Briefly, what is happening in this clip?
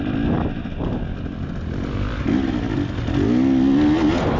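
Dirt bike engine being ridden hard on a trail.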